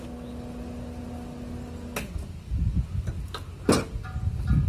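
Lincoln welder humming steadily, then cut off with a click about two seconds in as it is switched off. Rumbling handling noise and a few sharp knocks follow, the loudest clack near four seconds.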